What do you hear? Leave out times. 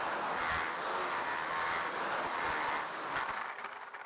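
Onboard sound of an MPX Parkmaster 3D electric RC plane.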